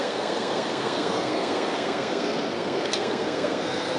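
Sea surf washing steadily on the beach, with a single short, sharp click about three seconds in.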